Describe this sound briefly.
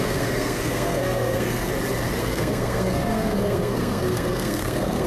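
Indistinct crowd chatter in a busy exhibition hall, with a steady low hum underneath.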